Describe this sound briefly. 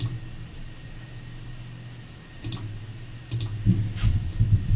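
A few faint computer mouse clicks, two of them in quick pairs, over a low steady hum.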